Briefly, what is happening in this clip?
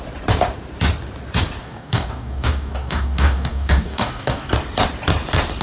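A child's hands handling small toys on a tabletop.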